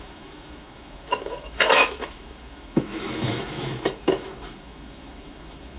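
Hard objects on a desk being picked up and set down while the desk is cleaned: a loud, ringing clink about one and a half seconds in, then a few lighter knocks and clinks with a brief rubbing sound.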